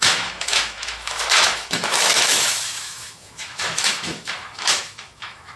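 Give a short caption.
Brown masking paper being pulled off a dispenser roll and torn away.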